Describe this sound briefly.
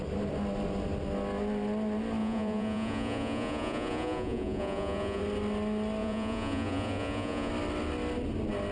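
Racing car engine heard from inside the cockpit under hard acceleration, rising in pitch through the gears.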